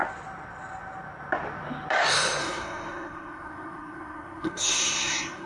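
Two light clicks of a pencil tapping water beads on a tabletop, then a loud breathy puff of breath about two seconds in and two more breathy hisses near the end.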